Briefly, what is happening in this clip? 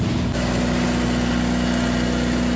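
The flatboat's Mitsubishi 4DR5 four-cylinder diesel engine runs steadily under way, mixed with wind on the microphone and rushing water from the hull.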